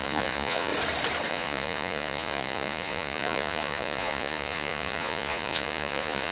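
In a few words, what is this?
water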